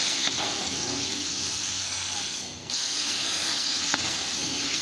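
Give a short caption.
Smartech CNC plasma cutter's torch cutting sheet steel: a loud, steady hiss of the plasma arc and cutting air.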